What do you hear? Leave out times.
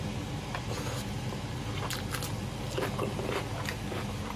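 Someone biting and chewing crispy, crunchy food, likely air-fried salmon skin.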